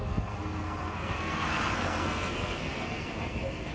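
Road traffic: a motor vehicle passing close by, its engine and tyre noise swelling to a peak about halfway through and then easing off.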